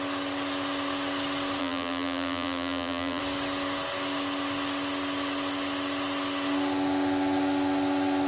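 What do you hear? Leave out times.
Steady whine and hiss of small electric motors from a home-made vacuum-forming rig: a vacuum cleaner drawing a heated plastic sheet down over a lure, with a heat gun blowing.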